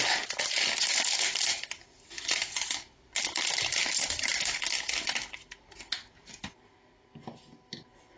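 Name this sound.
foil wrapper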